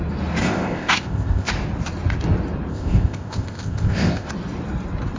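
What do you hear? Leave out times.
Handling noise from a folded DJI Mini 4 Pro drone being turned over in the hands.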